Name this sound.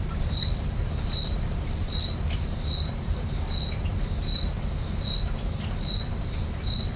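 cricket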